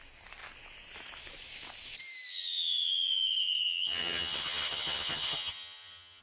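Komet Blitzgewitter whistle fountain (a youth firework) hissing as it sprays sparks. About two seconds in it gives a loud, shrill whistle that slowly falls in pitch and cuts off suddenly near four seconds. A spell of dense, rapid crackling follows and dies away before the end.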